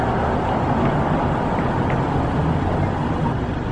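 Car engine idling while stopped: a steady low hum under an even rushing noise.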